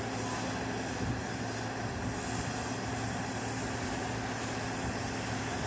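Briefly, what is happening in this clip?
Tube well machinery running steadily: an even engine or motor hum under a wide rushing hiss.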